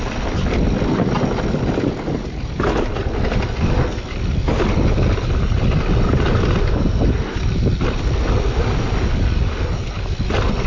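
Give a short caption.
Mountain bike riding fast down a dirt trail: tyres rolling over dirt with wind rushing across the camera microphone, and frequent sharp clatters and knocks as the bike rattles over bumps.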